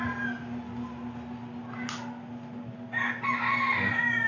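A rooster crowing: the tail end of one crow at the start, then a second long crow about three seconds in, its pitch falling slightly. A single sharp click about two seconds in.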